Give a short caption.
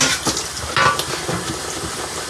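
Scattered clinks and knocks of dishes, pots and utensils being handled while a kitchen is cleaned.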